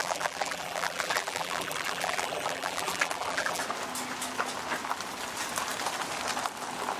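Ram dually pickup towing a loaded flatbed trailer past on a gravel drive: tyres crunching the gravel, with many small clicks and rattles from the rig and a faint steady hum in the second half.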